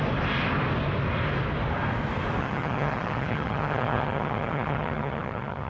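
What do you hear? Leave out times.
Airbus A350-900's two Rolls-Royce Trent XWB turbofans running at high thrust as the airliner rolls down the runway.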